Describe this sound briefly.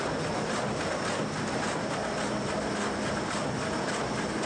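A 1923 Gebr. Stork & Co. steam engine at a pumping station running steadily: an even rhythm of mechanical knocks from its piston rod and valve gear, over a continuous hiss and a low hum.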